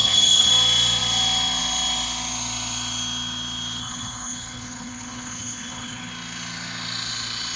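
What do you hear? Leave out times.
Align T-Rex 800 radio-controlled helicopter in flight: the whir of its rotor blades with a high steady motor whine.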